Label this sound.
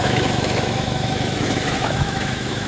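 engine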